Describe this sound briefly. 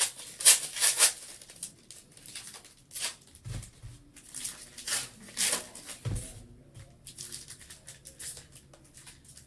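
Trading-card packs being opened and handled: foil wrappers crinkling and tearing, and cards sliding and flicking against each other in quick irregular strokes.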